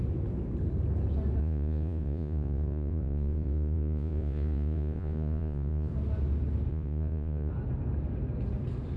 At Zeche Zollverein in Hall 8. The sound of a temporary sound installation by sound artist Christine Kubisch plus steps and voices of visitors during the opening. The title of the work is" Unter Grund". The sound room is composed out of recordings of the 1000 m underground constantly working water pump system underneath the mine areal.
The work has been presented during the festival"Now"
soundmap nrw - topographic field recordings, social ambiences and art places